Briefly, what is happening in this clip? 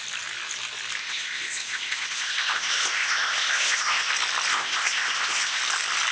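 Spice-coated leather jacket fish pieces deep-frying in a large wok of hot oil.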